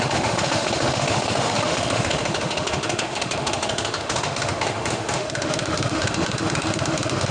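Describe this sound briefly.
Harley-Davidson Breakout V-twin running through a newly installed aftermarket exhaust.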